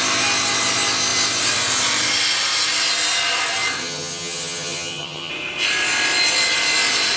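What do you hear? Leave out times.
Table saw blade cutting along the edge of a wooden picture frame, trimming the reinforcing splines flush with a back bevel. There are two cutting passes.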